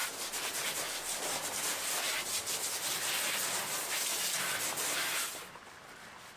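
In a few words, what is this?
water spray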